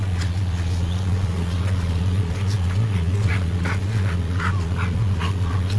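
Pit bull-type dog whining in a string of short, high whines, about two a second from partway in, begging for the raw chicken it is being fed. A steady low hum runs underneath.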